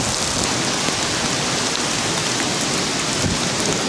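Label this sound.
thunderstorm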